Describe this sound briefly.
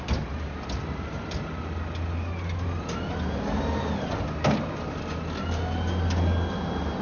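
Mack LEU front-loader garbage truck's diesel engine running and revving, with a hydraulic whine that rises and falls as the front forks work the McNeilus carry can.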